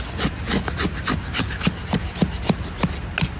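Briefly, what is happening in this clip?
Knife shaving thin curls off a stick to make a feather stick.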